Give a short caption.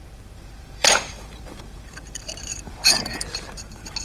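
A single sharp, loud crack as a wooden mallet strikes a punch set on a flint core, detaching a long flint blade by indirect percussion.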